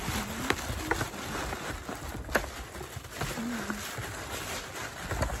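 Tissue paper rustling and crinkling as it is pushed into a paper gift bag, with a few sharper crackles, the loudest about two seconds in and a cluster near the end.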